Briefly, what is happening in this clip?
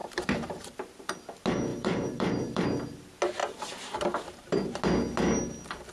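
Hammer blows on a nail being driven into the wooden cannon base: a run of sharp strikes at an uneven pace.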